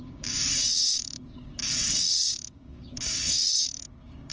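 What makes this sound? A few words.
cicada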